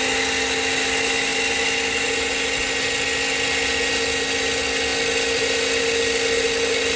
Sound effects > Objects / House appliances
MACHAppl-Samsung Galaxy Smartphone, CU Drink Master, Turn On, Run at Low Speed, Turn Off Nicholas Judy TDC
A Hamilton Breach drink master turning on, running at low speed and turning off.